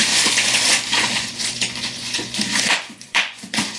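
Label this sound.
plastic wrap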